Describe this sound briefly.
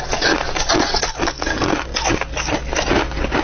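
Frost-covered slabs of freezer ice being bitten and chewed, close to a clip-on microphone: a dense, continuous run of crunches and cracks.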